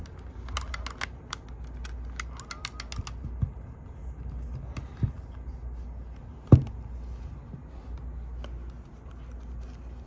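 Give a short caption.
Small plastic and metal clicks from a Sony EX70 cassette Walkman being handled and its side buttons pressed.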